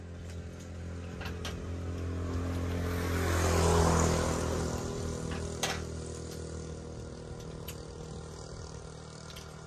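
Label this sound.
vehicle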